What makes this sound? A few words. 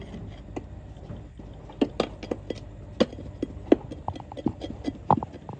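metal clinking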